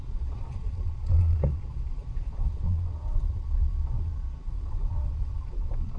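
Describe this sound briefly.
Small fishing boat at sea: a steady low rumble of wind and water around the hull, with scattered sharp knocks.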